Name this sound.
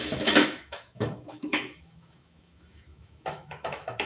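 sewing machine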